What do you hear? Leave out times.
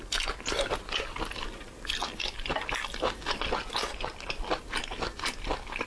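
Close-miked mouth sounds of someone biting and chewing sea snail meat: dense, irregular sharp clicks and wet smacks.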